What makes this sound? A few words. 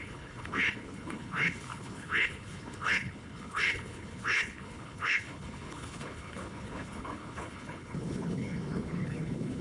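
duck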